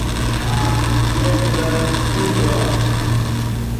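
Electric mixer grinder running, grinding a red chilli spice paste with a little water in its jar; the motor stops just before the end.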